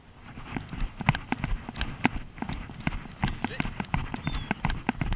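Quick footsteps on a concrete pier deck, about three a second, as someone hurries along it. The steps start about half a second in.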